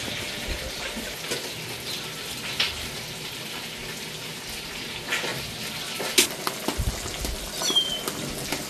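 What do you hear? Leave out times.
Ribs and shank pieces frying in hot oil as they brown, a dense sizzle full of crackles and pops.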